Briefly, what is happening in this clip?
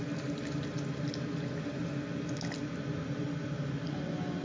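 Hot water poured from a container into a pot of browned chicken pieces, splashing as the pot fills, over a steady low hum.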